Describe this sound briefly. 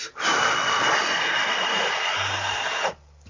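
Close-miked eating sounds over hot whelk soup.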